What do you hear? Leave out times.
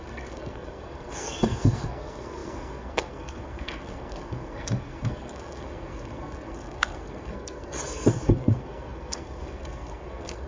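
Close-miked chewing and wet mouth sounds of a man eating rice and fish curry by hand, with many small clicks and smacks. A few short, louder mouth noises stand out.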